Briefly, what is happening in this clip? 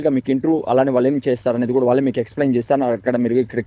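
A man's voice talking continuously, with a thin steady high-pitched whine running underneath.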